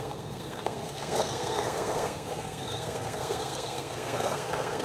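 Steady rolling noise of an electric Onewheel board riding over a rough street: tyre and hub-motor noise with no speech.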